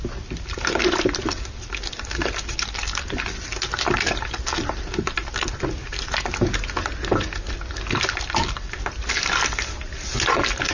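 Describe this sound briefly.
Silicone spatula stirring wine and bentonite clay in a metal bucket: faint sloshing and splashing of the liquid, with scattered small clicks and knocks as the spatula touches the bucket.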